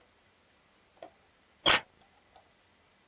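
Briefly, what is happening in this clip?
Small metal parts of a GU multipoint door lock clicking as they are fitted back into the lock case by hand.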